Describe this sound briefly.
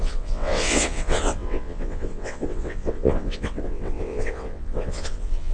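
Close-miked eating: biting into and chewing soft cream-filled durian crepe pastries, a run of many short wet mouth clicks with no talking. A steady low hum sits underneath.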